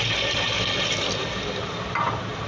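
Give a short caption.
Hot water pouring from a pan into a pressure cooker of potato-and-pea curry.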